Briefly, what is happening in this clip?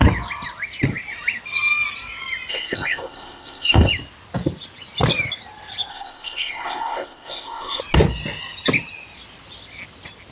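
A football being kicked during keepy-uppy.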